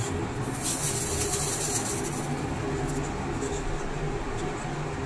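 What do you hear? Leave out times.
Steady low hum in the background.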